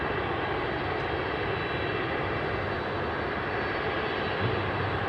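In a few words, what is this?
jet engine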